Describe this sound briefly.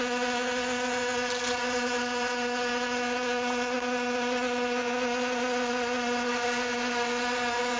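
Honeybees buzzing around pumpkin flowers: a steady, even drone of wingbeats, with a few light clicks.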